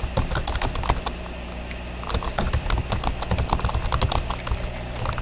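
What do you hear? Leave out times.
Typing on the well-worn keyboard of a 2007 MacBook Pro.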